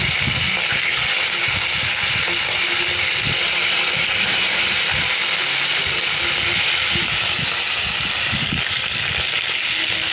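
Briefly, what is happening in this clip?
Pieces of parshe (gold-spot mullet) fish frying in hot oil in an iron kadai: a loud, steady sizzle with crackling.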